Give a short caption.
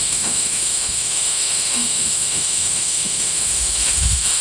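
Bacon sizzling on a smoker's steel flat-top griddle: a steady high frying hiss, with scattered light clicks and knocks as tongs work the strips against the metal.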